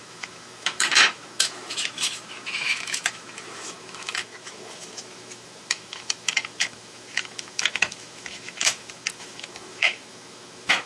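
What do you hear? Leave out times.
Small sharp clicks and snaps of plastic parts and flex-cable connectors being pressed together as a Xiaomi Redmi 8 smartphone is reassembled.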